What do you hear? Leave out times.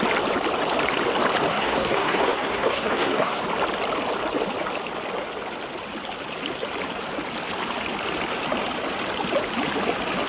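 Flowing stream water running steadily.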